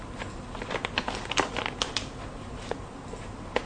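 Filled plastic pillow-pouch sachet crinkling as it is handled, a quick run of crackles in the first half and a few single crinkles later.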